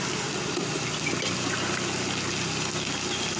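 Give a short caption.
Pieces of country chicken frying in hot oil in a pot over a wood fire.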